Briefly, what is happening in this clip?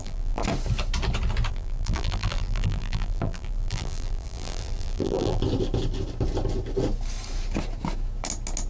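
Irregular light clicks and scratching from hands working at a desk, with taps on a computer keyboard.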